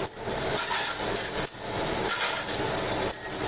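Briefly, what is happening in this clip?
Workshop machinery running steadily, with frequent clicks and clinks of cast metal motorcycle clutch levers being handled.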